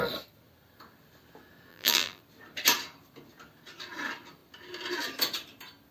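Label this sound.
cat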